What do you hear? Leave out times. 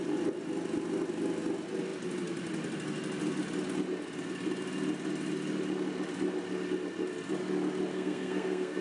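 Yamaha 20 hp short-shaft outboard motor running steadily on its first run after new ignition coils were fitted, running smoothly.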